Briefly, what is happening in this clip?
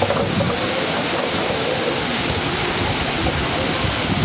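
Steady rushing of an artificial waterfall cascading down a rock face into a shallow pool.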